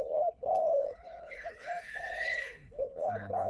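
Spotted dove cooing: a run of low coos repeated through the whole stretch, with a higher rising call laid over it about one and a half seconds in.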